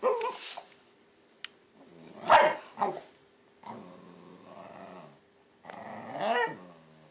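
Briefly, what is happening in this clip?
Miniature pinscher growling and barking in short fits: low grumbling growls.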